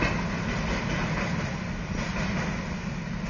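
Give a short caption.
Container freight train rolling past close by, its wagons' steel wheels clattering on the rails.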